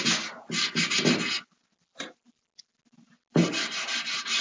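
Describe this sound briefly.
A gloved hand wiping finish onto a wooden picture frame with a pad, in quick back-and-forth rubbing strokes. The rubbing comes in three spells with short pauses between.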